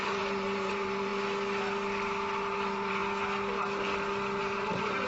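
Concrete mixer pump running steadily with an even two-tone hum, with a few faint knocks.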